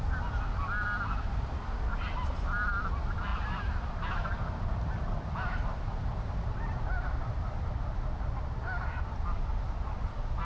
23:39 Berlin, Buch, Moorlinse - pond, wetland ambience
Deutschland, October 2021